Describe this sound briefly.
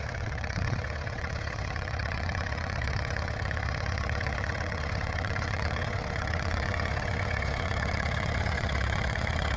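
Fiat Someca Som 45 tractor engine running steadily under load while pulling a disc harrow.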